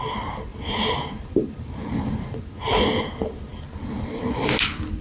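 Soft puffs of a tobacco pipe being drawn on while it is lit with a lift-arm butane lighter, three short draws, then two sharp clicks near the end as the lighter's lift arm snaps shut.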